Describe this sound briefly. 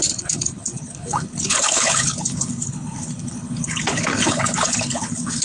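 A hooked tilapia splashing at the water surface as it is reeled in.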